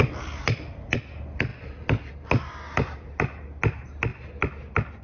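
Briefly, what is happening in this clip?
A hammer knocking a wooden stake down into clay packed in the top of a log.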